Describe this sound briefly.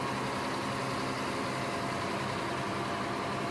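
Diesel engine of a river sand dredge running loud and steady, its note even throughout.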